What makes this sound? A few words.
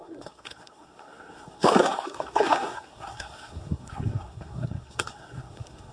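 water splash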